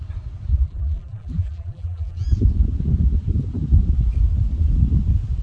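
Wind buffeting the microphone in uneven gusts, a rumble that swells from about a second in. A short, high arched call sounds twice, about two and a half seconds in and again near the end.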